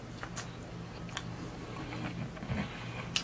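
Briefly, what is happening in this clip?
Close-miked chewing and biting of a person eating pizza: wet mouth smacks and small crunchy clicks scattered through, over a faint steady low hum.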